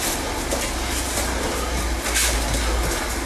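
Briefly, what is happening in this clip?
Two grapplers scuffling and thudding on foam mats, with breathing and grunts.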